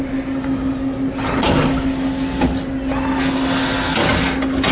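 Three sharp knocks over a steady low hum: one about one and a half seconds in, then two close together a little after four seconds.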